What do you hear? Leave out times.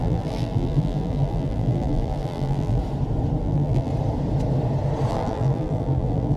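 A car driving along a road: steady low engine and road rumble.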